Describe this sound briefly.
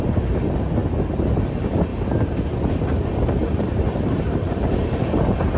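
Indian Railways passenger train running at speed, heard from an open door: a steady rumble of wheels with the clickety-clack of rail joints.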